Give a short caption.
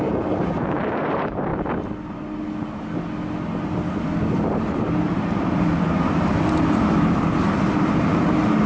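Car ferry's engines droning on the vehicle deck.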